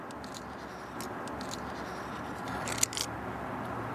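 Light scraping and scattered clicks of a hand deburring tool against the inside of a freshly cut copper pipe end, with a cluster of clicks about three seconds in, over a steady background rumble.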